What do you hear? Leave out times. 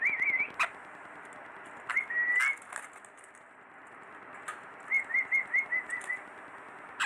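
Lutino Indian ringneck parakeets calling in sharp, gliding squawks.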